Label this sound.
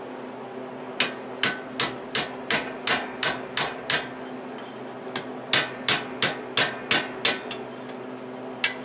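forging hammer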